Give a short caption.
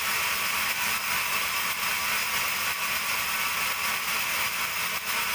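Vertical band sawmill running as a teak log on its carriage is sawn: a steady, loud mechanical whir and hiss of the blade.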